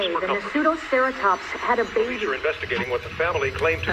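Indistinct voices from a film's dialogue track playing back, heard with a radio-like thinness.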